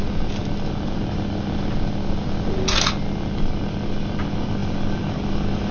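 A camera shutter fires once, a short sharp click about three seconds in, over a steady low room hum.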